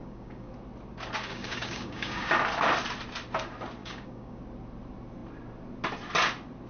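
Metal clatter from handling a deep fryer's wire basket: a run of rattles and knocks lasting about three seconds, then two short knocks near the end.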